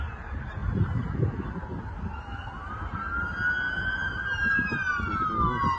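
Police car siren wailing, its pitch sweeping slowly up and down. It comes in about two and a half seconds in and grows louder as the car approaches, over a low rumble of wind and traffic.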